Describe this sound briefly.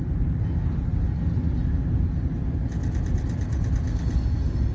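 Steady low rumble of a diesel freight train approaching in the distance, with wind on the microphone.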